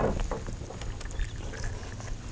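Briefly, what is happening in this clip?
Water lapping and handling noises at the side of a plastic fishing kayak, over a steady low rumble of wind on the microphone.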